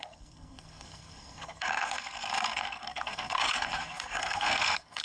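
Dry leaf litter and twigs crunching and brush scraping close to the microphone, with irregular cracks and snaps, as someone moves through forest undergrowth. It starts about one and a half seconds in and stops abruptly near the end.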